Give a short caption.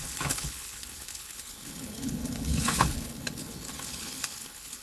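Onions sizzling in a frying pan on a portable gas stove, with the sharp clicks and scrapes of a fork stirring them and lifting them onto a plate.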